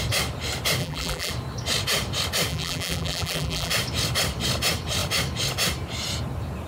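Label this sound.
breathing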